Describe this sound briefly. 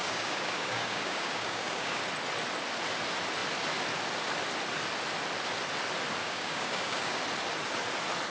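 Small rocky stream rushing and splashing over stones close to the microphone.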